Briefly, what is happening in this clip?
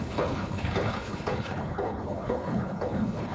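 A boat's diesel engine running steadily under a low hum.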